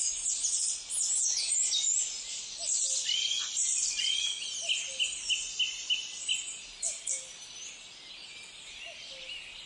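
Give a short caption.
Songbirds chirping and singing, several overlapping.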